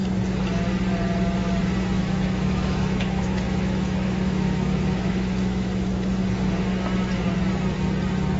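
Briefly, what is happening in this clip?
A steady low hum with no change in level, and a few faint soft taps over it.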